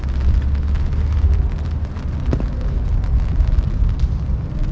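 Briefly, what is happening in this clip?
Wind buffeting the microphone as a steady low rumble, with rain pattering and dripping on surfaces.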